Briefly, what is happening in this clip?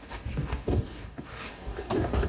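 Dogs moving about on a hard floor: scattered knocks and scuffs of paws and bodies.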